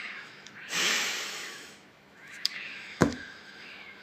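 A man's long exhaled sigh about a second in, followed a couple of seconds later by a single short, sharp knock.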